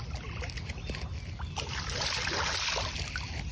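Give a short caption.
Shallow pond water splashing and trickling as a person wades in and hauls a cast net toward the bank.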